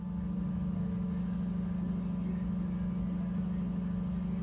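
A steady low machine hum that holds at one level, with no change in pitch.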